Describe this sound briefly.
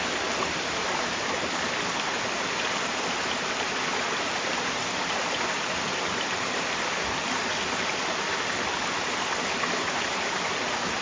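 Steady rushing of running water.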